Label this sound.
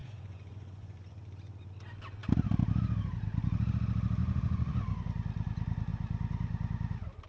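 motorcycle engine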